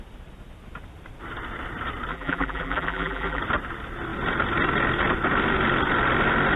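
A turning tool cutting an ash spindle on a running wood lathe: a rough, scraping cut with scattered ticks over the lathe's steady whine, starting faint and growing louder from about a second in.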